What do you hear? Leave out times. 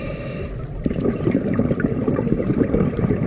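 Scuba diver breathing through a regulator underwater.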